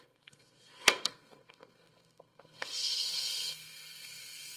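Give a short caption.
Hands kneading and twisting a cloth bundle of steamed glutinous rice dough on a wire rack: cloth rustling with many small taps and clicks.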